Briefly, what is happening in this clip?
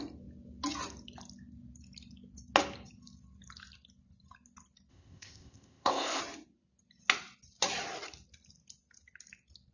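Spatula stirring chicken pieces through a watery masala gravy in a non-stick wok.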